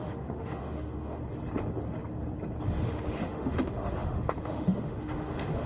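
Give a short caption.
Wind on the microphone and water against the hull of a small sailboat under way in light air, with scattered clicks and knocks from its rigging and deck fittings.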